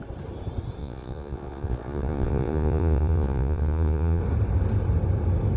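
Turbofan engines of a twin-jet with rear-mounted engines running as it moves along for takeoff: a deep, steady rumble that grows louder about one and a half seconds in.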